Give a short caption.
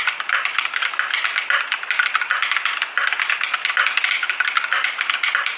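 Fast, continuous typing on a mechanical keyboard, a dense run of overlapping key clacks.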